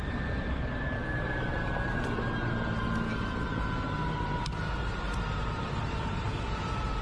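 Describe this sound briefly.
Ka-52 helicopter's twin turboshaft engines winding down after landing: a slowly falling whine over a loud, steady rumble, with a few sharp clicks.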